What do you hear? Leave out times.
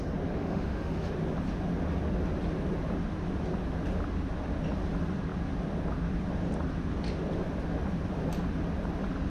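Steady drone of a paint booth's air-handling fans, over which the hiss of a spray gun's compressed air starts and stops as the trigger is pulled and released in passes.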